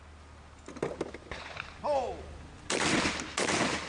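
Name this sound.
shotgun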